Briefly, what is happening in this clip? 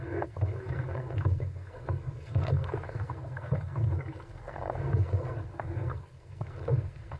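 Rough sea water splashing and sloshing against a kayak's hull as it is paddled downwind through choppy waves, in irregular surges over a constant low rumble.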